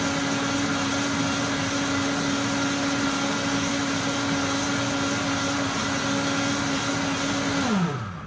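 Automatic countertop blender running on its smoothie program, a steady motor whine over the churn of a thick green smoothie (kiwi with skin, powders, flaxseed oil). Near the end the motor winds down with a falling pitch and stops as the program finishes on its own.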